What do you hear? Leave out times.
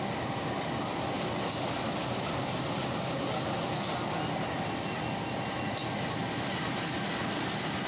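CC 203-class diesel-electric locomotive standing with its engine running steadily, with scattered clicks.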